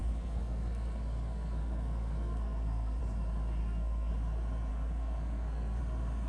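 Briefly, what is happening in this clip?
Keihan 1000 series electric train running slowly through station points, heard from inside the driver's cab.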